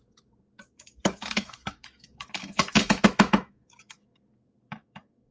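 Inverted Tupperware Stack Cooker pan knocked and jiggled against a plate in a series of quick clatters, densest between about one and three and a half seconds in, then two light taps near the end: the pan is being worked to shake the monkey bread loose.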